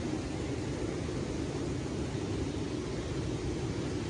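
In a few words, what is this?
river rapids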